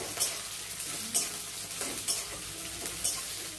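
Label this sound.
frying onions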